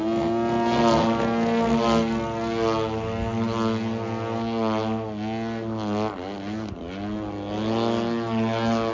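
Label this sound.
RC plane engine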